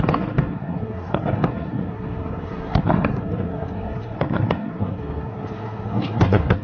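Fireworks going off overhead: a string of sharp bangs and cracks at irregular intervals, some in quick pairs, the loudest at the very start and about six seconds in.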